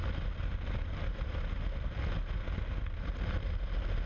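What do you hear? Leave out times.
Steady rush of wind and road noise from a motorcycle cruising at highway speed on wet pavement, with a constant low rumble of wind buffeting the microphone and the engine running underneath.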